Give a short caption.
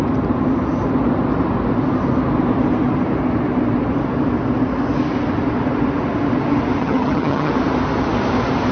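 Steady low rumble and hum on a metro platform as a rubber-tyred Montreal Metro Azur train approaches.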